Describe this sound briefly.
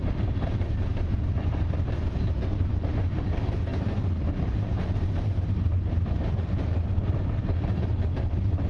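Freight train's gondola cars rolling steadily past close by: a continuous heavy low rumble with the clicking and clatter of wheels over the rails.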